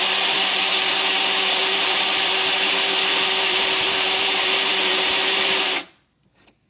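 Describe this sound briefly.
Cordless drill with a twist bit boring into the steel shaft of a bolt seized to its nut, to free the nut.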